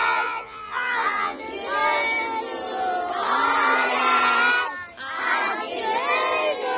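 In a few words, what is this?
children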